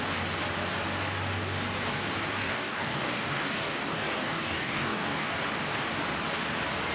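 Steady din of a packaging line's machinery on a factory floor: a continuous, even rushing noise, with a low hum underneath for the first few seconds.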